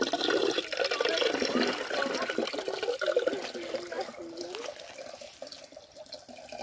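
Water pouring from the neck of an animal-skin water bag into a plastic jug. The pour is loudest for the first few seconds and then tapers off as the stream thins.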